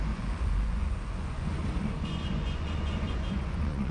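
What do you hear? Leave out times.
Car driving along a multi-lane highway.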